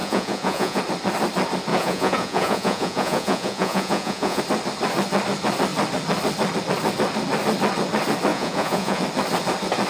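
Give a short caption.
Steam train on the move, hauled by 80151, a BR Standard Class 4 tank engine: a steady mix of steam hiss and wheels running on the rails.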